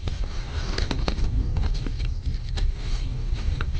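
Photocards and their plastic sleeves being handled: scattered crinkles and light clicks of plastic and card.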